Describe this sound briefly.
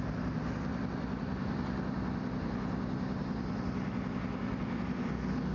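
A tugboat's diesel engine running steadily with a low, even drone while it pushes and turns the barge.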